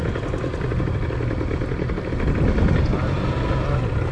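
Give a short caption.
Small boat outboard motor running steadily.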